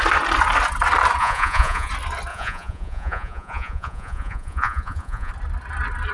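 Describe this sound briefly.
Fat-tyre electric bike riding around on gravel, its sound swelling and fading as it passes near and away, over a steady low wind rumble on the microphone.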